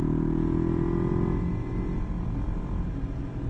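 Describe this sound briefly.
Kawasaki Ninja 250's parallel-twin engine running while riding.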